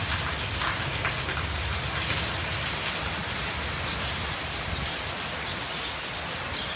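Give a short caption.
Steady rain falling on a wet yard and its tin roofs, with many separate drops heard through the hiss.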